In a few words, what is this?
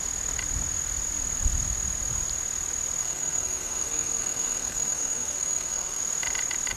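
insect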